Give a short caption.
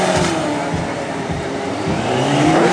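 Sport motorcycle engines revving hard and dropping back in repeated waves, their pitch rising and falling during stunt riding.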